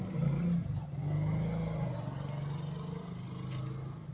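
A motor vehicle's engine running with a low, steady hum, swelling about a second in and easing off toward the end.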